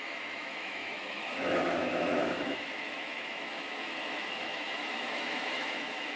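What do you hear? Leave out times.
Handheld electric mixer running, its beaters churning a very thick butter and confectioners' sugar mixture in a metal bowl with a steady whine.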